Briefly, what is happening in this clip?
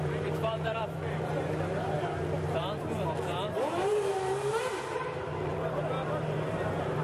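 Formula 1 car doing donuts, its engine held at steady high revs while the rear tyres spin and squeal.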